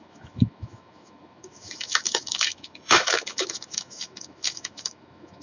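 Foil trading-card pack wrapper being torn open and crinkled by hand: a run of crackling rips in the middle, the loudest a single sharp tear, then smaller crinkles.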